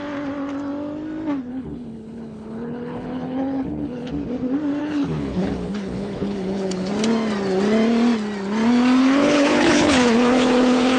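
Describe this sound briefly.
Rally-raid vehicles' engines revving hard, the pitch climbing and dropping again and again with throttle and gear changes as they pass.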